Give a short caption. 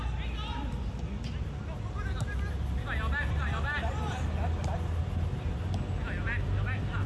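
Footballers calling and shouting to each other across the pitch.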